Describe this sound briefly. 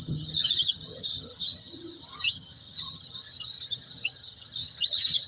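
Baby chicks peeping: scattered short high peeps.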